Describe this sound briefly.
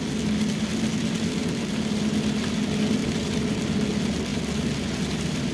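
Steady in-cabin road noise of a Toyota Rush driving in heavy rain: a low engine hum under an even hiss of rain and tyres on the wet road.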